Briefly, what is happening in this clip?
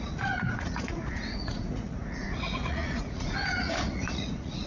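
Several birds calling, house crows among them.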